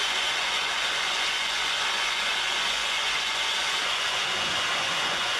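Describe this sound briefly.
McCloud River Railroad No. 19 steam locomotive standing with a steady hiss of steam.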